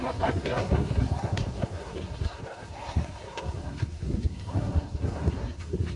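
Men's wordless calls and shouts urging on a pair of water buffaloes hauling a loaded cart through mud, with wind buffeting the microphone.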